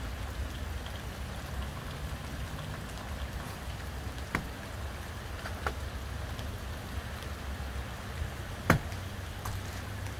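Light rain falling on snow-covered surfaces, an even patter with scattered drips and taps, the sharpest about eight and a half seconds in, over a low steady rumble.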